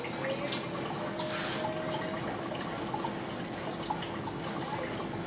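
Straight razor scraping stubble on the upper lip in short strokes, with one brighter scrape about a second in, over a steady hum of room noise.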